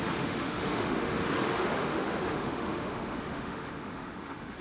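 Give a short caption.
Sea surf washing up onto a sandy beach.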